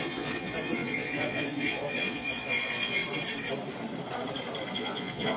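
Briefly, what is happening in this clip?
Sound module of a Gauge 1 model of the Prussian T 9.3 (class 91.3-18) tank locomotive, playing steam-engine chuffs through its loudspeaker.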